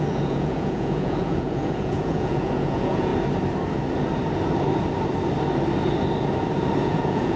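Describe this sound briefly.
Stockholm Metro C14 carriage running along the line, heard from inside the car.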